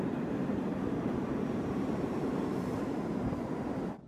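New York City subway train pulling into the station and running past the platform, a loud steady rumble of wheels on rail. About three and a half seconds in it abruptly drops in level and turns dull and muffled as the recording switches to slowed-down slow-motion playback.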